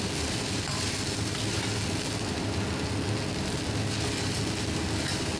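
Thin egg noodles sizzling as they fry in a stainless-steel wok, stirred and tossed with chopsticks, with a few sharp clicks as the chopsticks strike the pan.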